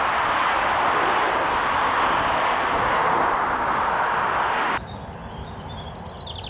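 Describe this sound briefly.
Steady noise of traffic on a dual carriageway below.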